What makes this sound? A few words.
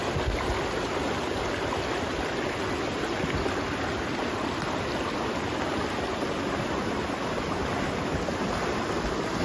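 stream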